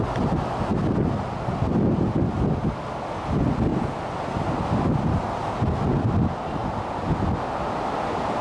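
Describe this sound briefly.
Wind buffeting the microphone, in gusts, over a steady rushing noise from a ship under way.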